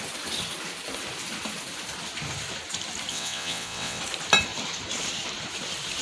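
A hand working water into maida flour in a steel bowl, making dough: a soft, steady rustling and scraping of flour against the metal. A single sharp metallic click comes about four and a half seconds in.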